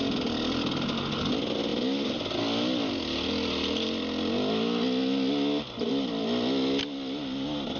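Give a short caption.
Dirt bike engine heard from the rider's own bike, its pitch rising and falling over and over with the throttle while riding a rough trail. Under it there is a continuous rushing noise.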